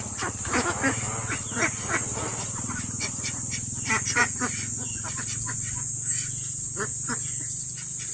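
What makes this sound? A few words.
duck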